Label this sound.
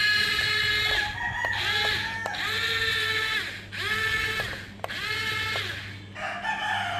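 rooster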